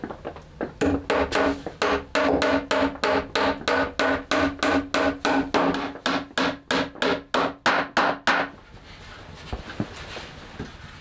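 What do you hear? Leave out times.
Hammer driving a nail into a scrap-wood shelf frame.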